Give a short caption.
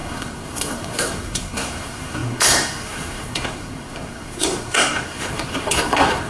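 Screwdriver backing out the small screws that hold a planer's analog depth-indicator pointer: irregular light metal clicks and ticks.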